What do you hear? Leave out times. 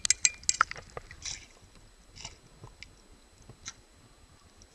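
Sharp clicks and knocks heard underwater as a speared peacock bass thrashes on the spear shaft.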